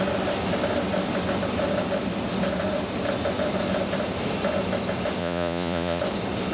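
British Rail Class 47 diesel locomotive heard from inside its cab while running: a steady drone of the diesel engine mixed with wheel-on-rail noise.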